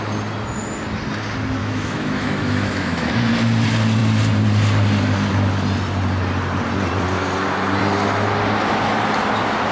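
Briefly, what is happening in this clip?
Steady traffic noise.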